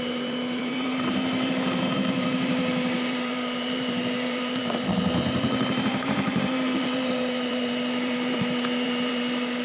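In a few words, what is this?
hand mixer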